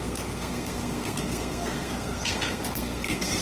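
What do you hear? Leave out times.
Small metal clicks and scraping as piston rings are spread and worked into the grooves of an engine piston.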